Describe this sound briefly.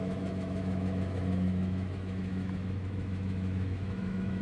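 Kubota DC-70 combine harvester running while harvesting rice.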